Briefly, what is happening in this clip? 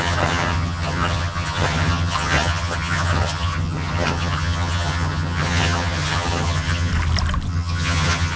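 Wind buffeting the microphone in an uneven low rumble, over a steady wash of small waves lapping at the water's edge.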